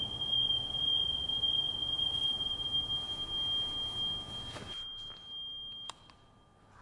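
Small loudspeaker sounding a steady high-pitched 3,200 Hz test tone. It is being swung in a circle at first, so its pitch rises and falls slightly with the Doppler effect, and then it cuts off suddenly about five and a half seconds in.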